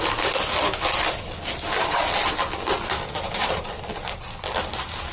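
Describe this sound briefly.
Latex modelling balloons being handled and twisted by hand: irregular rubbing and squeaking in bursts.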